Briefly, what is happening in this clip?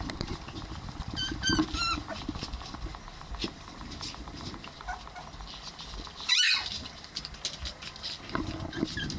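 Ryukyu dog puppies squeaking.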